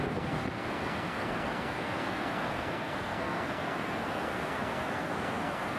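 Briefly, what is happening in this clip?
Krimml Waterfalls, a high alpine waterfall and its whitewater river: a loud, steady rush of falling and churning water that holds without a break.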